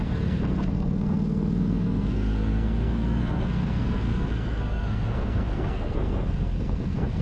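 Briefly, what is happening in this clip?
Motorcycle engine heard onboard while riding, its note climbing and dropping back several times with the throttle, over wind rush.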